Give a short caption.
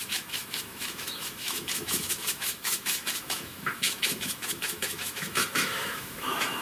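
Paintbrush dabbing and scrubbing acrylic paint on paper and a paper palette.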